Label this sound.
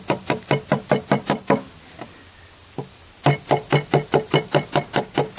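chisel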